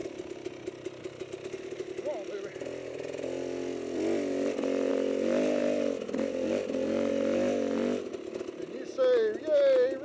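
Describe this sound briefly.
KTM dirt bike engine revving up and falling back in repeated bursts of throttle under load on a rocky climb.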